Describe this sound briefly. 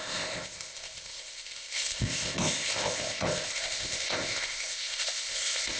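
T-bone steaks sizzling on a charcoal grill grate.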